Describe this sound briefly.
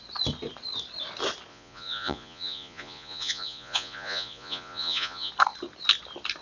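Close-up eating sounds of rice and fish curry eaten by hand: chewing, mouth smacks and fingers working the food on steel plates, as irregular short clicks throughout.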